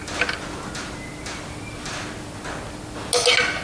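Light metal ticks, then a quick cluster of sharp metallic clicks about three seconds in, from hand-adjusting a release-finger adjuster on a Massey Ferguson 135 dual clutch assembly. A faint steady hum sits underneath.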